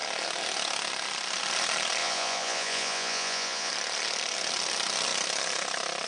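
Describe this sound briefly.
Several dirt-track go-kart engines running hard as a pack of karts laps the track together, a steady din that swells a little now and then as karts pass close.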